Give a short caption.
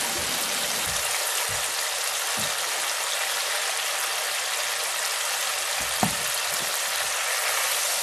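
Floured bass pieces deep-frying in hot oil in an electric deep fryer: a steady sizzling hiss with scattered small crackles and pops.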